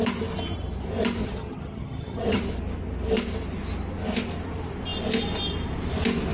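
Knife slicing a red onion on a steel plate, the blade clicking down onto the metal about once a second, over a steady low hum.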